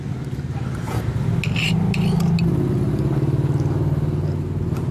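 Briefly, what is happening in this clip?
A motorbike engine running in the street.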